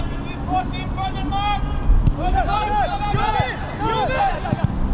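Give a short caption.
Several voices calling and shouting out on a football pitch during play, over a low rumble of wind on the microphone.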